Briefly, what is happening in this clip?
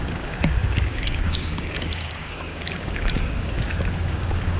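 Storm wind rumbling and buffeting on the microphone, unsteady in strength, over a steady rushing hiss of hurricane rain, with scattered sharp ticks of raindrops striking the camera.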